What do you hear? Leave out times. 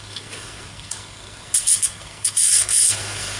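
Aerosol can of penetrating oil sprayed in several short hissing bursts onto a snapped bolt stuck in a starter motor's housing.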